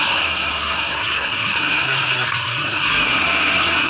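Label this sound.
ATV engine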